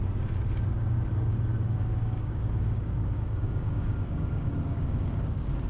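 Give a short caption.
Peterbilt 362 cabover truck's diesel engine heard from inside the cab as the truck slows.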